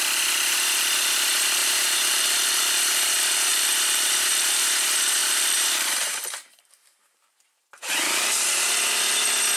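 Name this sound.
electric drill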